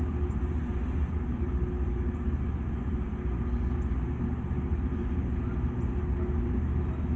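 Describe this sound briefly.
Loram rail grinder train approaching along the track: a steady mechanical rumble with a low drone and a steady hum, growing louder as it comes closer.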